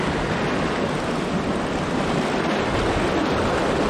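Sea surf washing over rocks, a steady rush of noise, with wind on the microphone.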